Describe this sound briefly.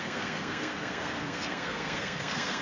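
A freight train's open-top wagons roll past at close range, their wheels rumbling on the track with many sharp clicks.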